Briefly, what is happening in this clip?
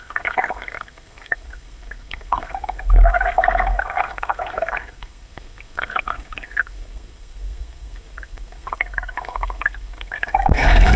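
Creek water heard underwater.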